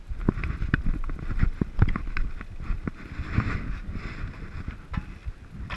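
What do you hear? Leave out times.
Mountain bike riding down a rocky dirt singletrack: tyres rolling and crunching over stones and dry leaves, with irregular knocks and rattles as the bike hits bumps.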